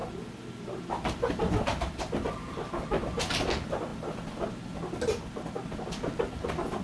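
Young guinea pigs scampering on a shag rug: faint, irregular pattering and scuffling of small paws, with brief soft squeaks or chirps mixed in.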